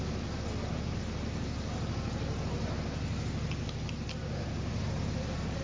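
Onions and capsicum simmering in a pan of watery sauce over a gas flame: a steady sizzle over a low, even rumble, with a few light clicks about three and a half seconds in.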